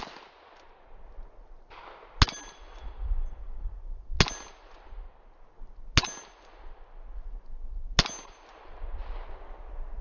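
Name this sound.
revolver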